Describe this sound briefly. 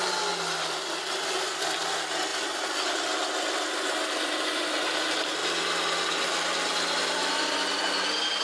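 Crawler bulldozer's diesel engine running steadily under load as it pushes earth, with the clatter of its steel tracks.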